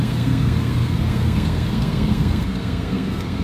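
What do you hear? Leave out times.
Steady low rumble of commercial kitchen equipment running beside a stockpot on the burner, with a few faint clicks.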